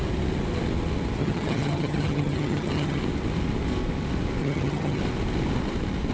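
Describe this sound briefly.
Steady wind buffeting on the camera microphone over the drone of a BMW R 1250 GS boxer-twin motorcycle cruising at road speed.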